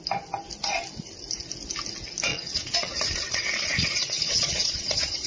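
A slotted steel spoon scraping and clinking against a metal pot while stirring food frying in oil, with a steady frying sizzle from about halfway through.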